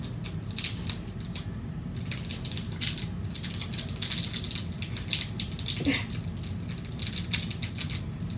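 Wrapping of a Pokémon card pack crinkling and rustling faintly in irregular bursts as it is picked at by hand in a failed attempt to open it.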